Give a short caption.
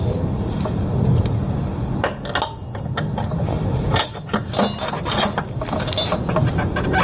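Metal parts clinking and knocking as a scooter's front wheel hub and axle parts are fitted together by hand, in irregular sharp clicks over a steady low background rumble.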